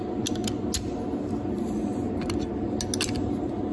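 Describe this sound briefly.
Metal hand tools being picked up and handled on a workbench: a few light, irregularly spaced clicks and clinks.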